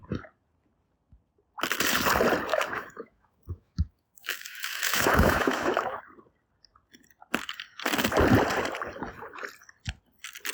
Soundscapes > Nature
Breaking through ice into water.
Field-recording done by me repeatedly breaking through the ice in a shallow pond with my boots. Edited to remove the wind.
breaking, breaking-ice, field-recording, ice, water